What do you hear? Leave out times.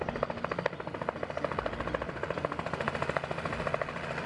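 Robinson R44 helicopter running steadily through its approach and landing: the Lycoming six-cylinder piston engine and two-blade main rotor keep up an even drone as it descends, hovers low and settles onto its skids.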